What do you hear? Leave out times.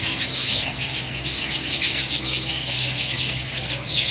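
Chickens clucking and small birds chirping steadily, with light splashing as hands work vegetables in a basin of water.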